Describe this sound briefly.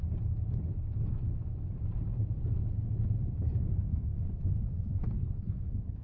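Steady low rumble inside a vehicle's cabin as it drives over a bumpy, ridged dirt road, with a few light knocks and rattles from the jolts.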